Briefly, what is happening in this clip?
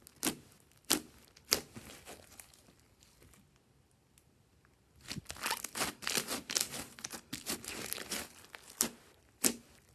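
Hands pressing and poking a large mass of purple slime, making sticky, sharp clicks and pops as trapped air bubbles burst. The pops come in quick irregular runs.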